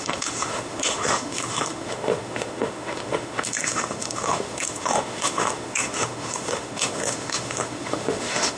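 Close-miked crunching and chewing of a chili-powder-coated roasted peanut (a stage-one Death Nut). Many sharp, irregular crunches follow one another.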